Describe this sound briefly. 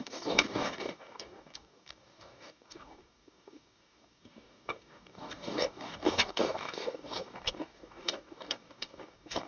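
A person eating rice and vegetables from a ceramic bowl with chopsticks, close up: chewing in several bursts, with light clicks of the chopsticks against the bowl.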